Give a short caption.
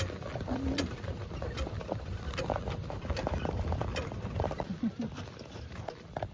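Horse-drawn cart moving across grass: the horse's hooves on turf, with the metal fittings of the harness and cart clinking and rattling in irregular sharp clicks over a low rumble.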